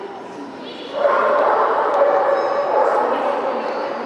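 Dog barking and yipping with voices around it; a loud, dense stretch of sound starts about a second in and fades after about two seconds.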